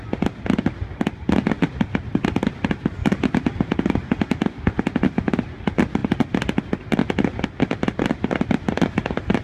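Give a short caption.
Aerial fireworks display.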